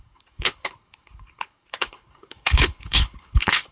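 Plastic toy packaging clicking and knocking as it is pried and tugged at to free a small cat figure stuck inside: a run of sharp clicks and taps, the loudest of them bunched together near the end.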